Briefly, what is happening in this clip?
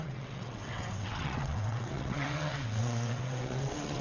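Rally car engine revving hard and changing gear as it drives a gravel stage, its pitch climbing, dropping and stepping over and over through the corners, with gravel spray under the tyres.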